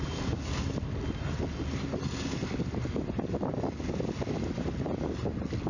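A ferry's engines running with a steady low hum, mixed with wind buffeting the microphone on deck.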